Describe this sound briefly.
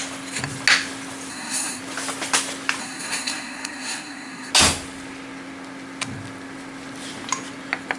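Wooden axe handles clacking against each other and the workbench as they are shifted and set down.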